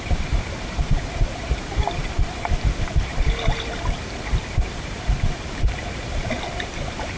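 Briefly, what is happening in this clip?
Swimming-pool water picked up by a submerged camera.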